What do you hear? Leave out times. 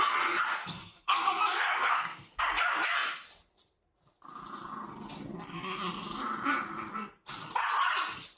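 Shiba Inu puppy growling and barking in a string of loud bursts.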